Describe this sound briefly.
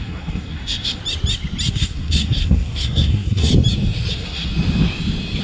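A bird calling in rapid series of short, high chirps.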